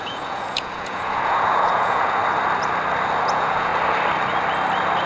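Jet engines of a Boeing 767-300ER airliner on final approach, a steady rushing noise that swells about a second in and then holds, with a faint high whine sliding slowly down near the end.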